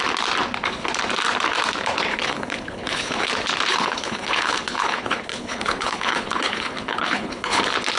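Plastic bag of shredded cheese crinkling as it is handled and opened, a dense, irregular crackle.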